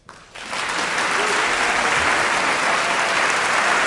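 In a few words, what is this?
audience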